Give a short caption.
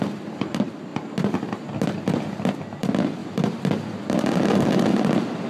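Fireworks display: a rapid, irregular series of sharp bangs from bursting aerial shells.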